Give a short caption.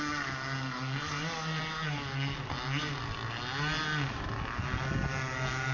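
Radio-controlled boat's motor running flat out across the water, its pitch rising and falling continuously as the throttle is worked.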